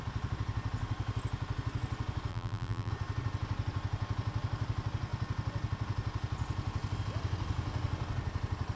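Royal Enfield single-cylinder motorcycle engine idling, a steady, even exhaust beat.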